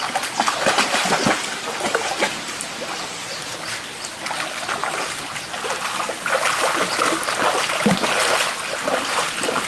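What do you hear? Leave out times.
Shallow stream trickling over rocks, with splashing in bursts as a person bathes in the water.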